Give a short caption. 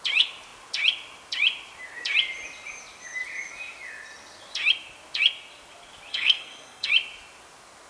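Eurasian nuthatch singing.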